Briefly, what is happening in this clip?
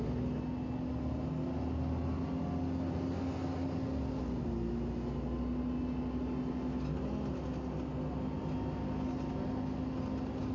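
Irisbus Citelis 18 articulated bus's Iveco Cursor 8 CNG straight-six engine and Voith automatic gearbox running.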